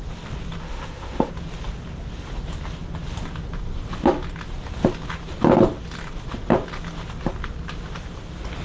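Black leather stiletto platform boots stepping and shifting on a padded surface over a wooden floor: about six scattered knocks and taps, the loudest a short cluster a little past halfway, over a low steady hum.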